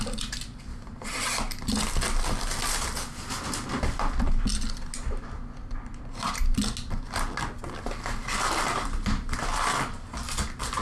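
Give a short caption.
Plastic wrap and foil card-pack wrappers from a hockey card box being torn open and crinkled by hand, in irregular bursts, with a few light knocks as the box and packs are handled.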